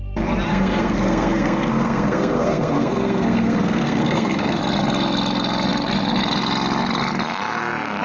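Car engine running loudly at close range, a rough steady drone with its pitch dipping and climbing again near the end.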